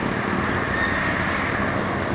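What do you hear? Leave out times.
Steady street traffic noise.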